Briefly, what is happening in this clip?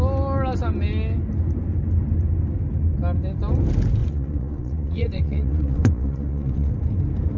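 Steady low rumble of engine and tyre noise inside a car's cabin at motorway speed.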